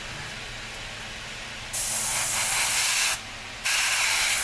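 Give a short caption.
Airbrush spraying black paint in hissing bursts with short breaks between them.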